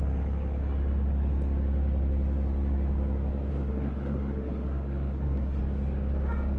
Istanbul, sur les hauteurs. Sons du Bosphore et d'un chantier proche. mai 2007
Beyoğlu/Istanbul Province, Turkey